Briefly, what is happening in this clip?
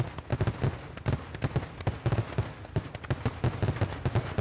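Daytime aerial fireworks salutes bursting in a rapid, continuous barrage.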